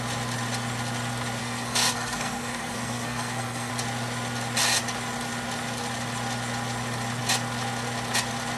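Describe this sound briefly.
Samsung DVD-V9800's VHS transport winding a cassette at high speed over a steady motor hum.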